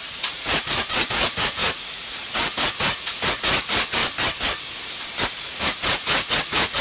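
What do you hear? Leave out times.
Angle grinder with a 50-grit flap disc grinding welds smooth on steel square tubing, a steady hiss that pulses in a quick rhythm.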